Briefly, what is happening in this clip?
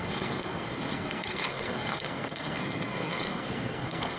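Spent charcoal and ash in a campfire pit being scraped and handled.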